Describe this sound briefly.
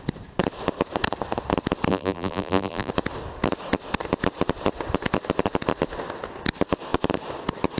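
Fireworks firing at close range in a rapid, continuous barrage of sharp bangs and crackles.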